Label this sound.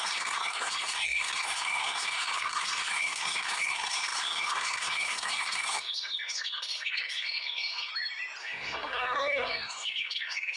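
birds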